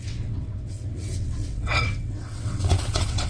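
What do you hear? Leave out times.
Wire whisk beating a thick sour cream and semolina batter in a glass bowl.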